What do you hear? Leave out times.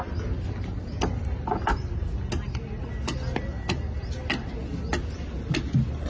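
Wooden cricket bats knocking and clacking against each other as they are shifted in a stack.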